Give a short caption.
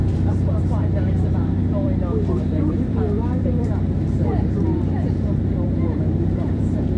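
Class 150 Sprinter diesel multiple unit heard from inside the passenger saloon: its underfloor Cummins diesel engine running steadily under power, with the rumble of the wheels on the track as the train gets under way.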